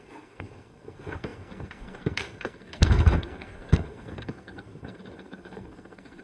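Camera handling noise: a run of small clicks and knocks, with one loud thump about two and a half seconds in as the camera is jostled.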